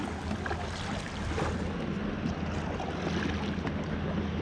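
Water splashing and lapping around the plastic hull of a NuCanoe Frontier 12 kayak as it is paddled, with wind on the microphone. A steady low hum runs underneath, dropping out briefly once or twice.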